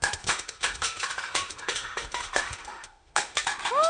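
Rubber bands snapping off a homemade cardboard repeating rubber-band gun in rapid fire and hitting aluminium drink cans: a quick run of clicks and metallic clinks as cans are struck and knocked over, lasting about three seconds. Near the end a long steady call begins.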